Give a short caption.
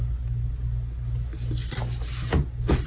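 Paper planner stickers being handled and peeled from their backing sheet.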